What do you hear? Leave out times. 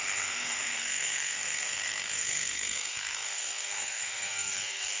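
Angle grinder with its disc cutting into a mounting lug on the cast housing of a Lexus RX 400h rear motor-generator drive unit: a loud, steady high-pitched whine with grinding noise.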